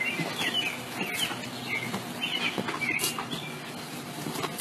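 Garden hose spraying water with a steady hiss, over about ten short high chirps and a few sharp clicks.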